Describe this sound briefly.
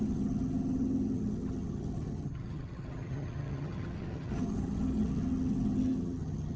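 Truck engine running on the road, its note slowly falling in pitch as the revs drop.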